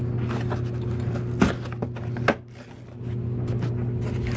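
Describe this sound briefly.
Cardboard box being handled and pulled open by hand.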